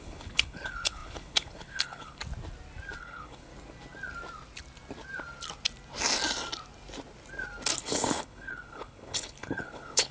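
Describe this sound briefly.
A person slurping rice noodles and chewing a papaya salad, with several loud sucking slurps and small wet mouth clicks.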